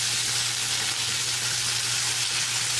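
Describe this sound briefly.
Chicken breasts searing in an oiled grill pan, sizzling steadily.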